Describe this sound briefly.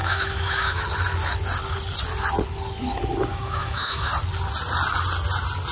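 Scattered small crunches, clicks and scrapes as young macaques bite and handle a cucumber, over a low steady background hum.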